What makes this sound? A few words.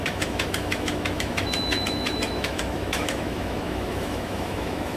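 keyboard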